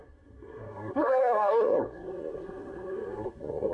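Spotted hyena in a fight giving one loud yell that rises and falls over about a second, starting about a second in, then a fainter drawn-out moan.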